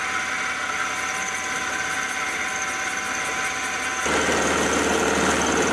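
Sieg X2.7L mini milling machine running an end mill through a metal bar, a steady motor whine with the sound of the cut. About three and a half seconds in, the sound changes abruptly and gets louder and rougher.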